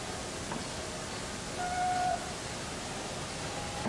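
Steady rushing background noise, with one short steady tone lasting about half a second about two seconds in.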